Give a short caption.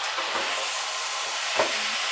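Diced kohlrabi, tomatoes and green peas sizzling as they fry in mustard oil in a steel kadai, stirred with a metal spatula.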